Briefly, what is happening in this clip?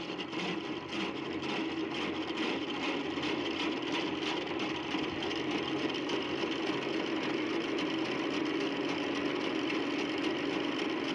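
Cotton candy machine's spinner head running at speed as it spins coloured sugar into floss: a loud, steady whirr with a fast rattle.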